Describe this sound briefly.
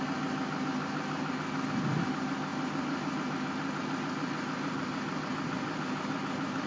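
Yard spotter tractor's diesel engine idling steadily.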